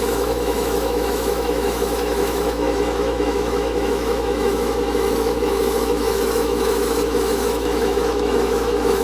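Electric spiralizer running steadily, its motor humming and grating as the blade cuts sweet potato into ribbons.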